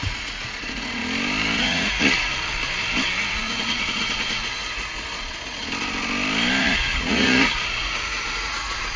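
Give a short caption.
KTM 250 EXC two-stroke enduro motorcycle engine heard from onboard, revving up and falling back repeatedly as the bike is ridden.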